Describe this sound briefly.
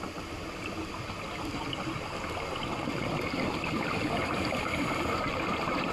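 Underwater audio picked up through a GoPro's dive housing: a scuba diver's regulator breathing.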